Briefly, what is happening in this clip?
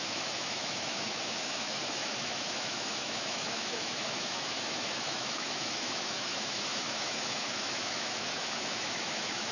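Water of a small waterfall and rocky stream cascading over rocks: a steady, unbroken rush.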